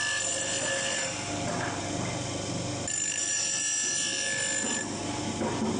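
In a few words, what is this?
bench grinder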